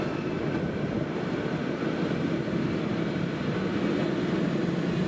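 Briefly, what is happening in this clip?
A train rolling past on the rails, its wagons rumbling steadily for the whole stretch, with thin high squeal tones from the wheels above the rumble.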